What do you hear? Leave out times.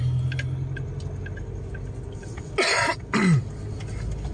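Car driving slowly over a rough, wet gravel and dirt road, heard from inside the cabin: a steady low engine and road rumble with scattered small ticks.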